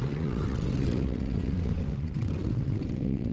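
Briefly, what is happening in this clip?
Small engines of modified lawn tractors revving as they drive through mud, the pitch rising and falling with the throttle.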